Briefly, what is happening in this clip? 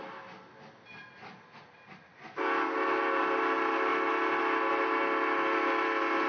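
Steam locomotive's chime whistle blowing loudly, several tones sounding together as one chord, in a crossing-style pattern. It gives a short blast.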